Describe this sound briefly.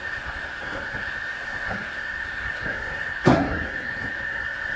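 Homemade belt-driven firewood circular saw running, its electric motor, belt and blade giving a steady high whine. Three sharp knocks stand out.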